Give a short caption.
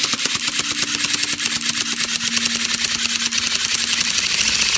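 Remote-control flapping-wing bird (ornithopter) run in the hand, its small battery-powered motor and gear drive beating the wings.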